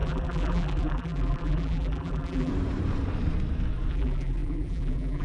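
Pickup truck driving slowly, heard from inside the cab: a steady engine and road rumble.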